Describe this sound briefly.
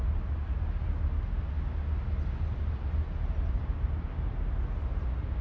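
Steady outdoor city ambience.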